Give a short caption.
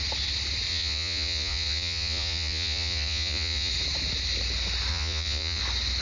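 A litter of Doberman puppies eating together from a shared bowl, with many small scattered clicks of chewing and lapping. Under it runs a low wind rumble on the microphone and a steady high-pitched drone.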